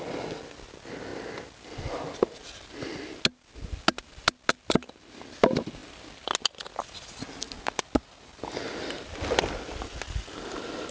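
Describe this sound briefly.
Dry wood sticks being split and snapped by hand for a campfire: irregular sharp cracks, snaps and scrapes, several coming in quick clusters.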